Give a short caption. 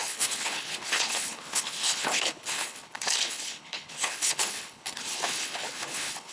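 Paper pages of a handmade ledger-style journal being turned and handled by hand: irregular rustling and rubbing of paper.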